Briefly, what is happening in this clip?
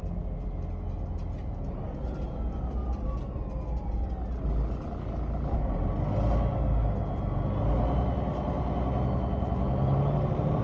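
Cabin sound of a 2005 MAN NL263 Lion's City city bus under way, its MAN D2866 inline-six diesel and Voith Diwa automatic gearbox giving a steady low rumble.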